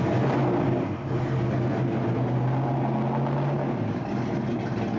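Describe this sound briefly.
Ford Maverick's engine running steadily at low revs, with the pitch changing briefly a few times.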